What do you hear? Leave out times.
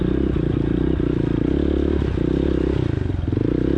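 Dirt bike engine running close by at low trail speed, its revs rising and falling as the throttle is opened and eased off several times.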